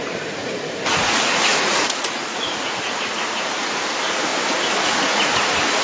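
Steady outdoor forest ambience: an even hiss that steps up in level about a second in, with faint, rapidly repeated high chirps from small creatures in the background.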